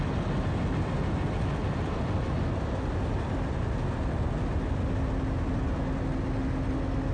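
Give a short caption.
NSW 442 class diesel-electric locomotive's Alco V12 diesel engine idling, a loud, steady low-pitched running.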